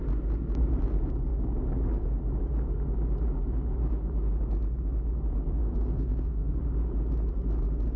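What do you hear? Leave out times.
Wind and road noise on a bike-mounted camera as a road bicycle descends at speed: a loud, steady, low rumble with small scattered ticks.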